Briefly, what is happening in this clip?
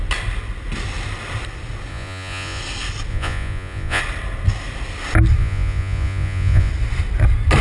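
Snowboards scraping and sliding over snow and a metal rail, with scattered knocks over a steady low rumble.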